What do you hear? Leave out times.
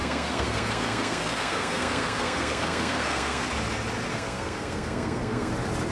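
Laverda combine harvester running steadily as it cuts wheat: a constant mechanical drone of engine and machinery.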